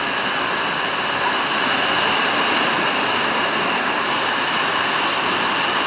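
Steady wash of sea surf breaking on a rocky shore.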